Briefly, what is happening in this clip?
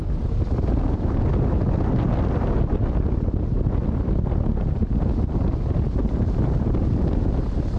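Piper Pawnee tow plane's piston engine and propeller running steadily on the ground, heavy with wind buffeting on the microphone.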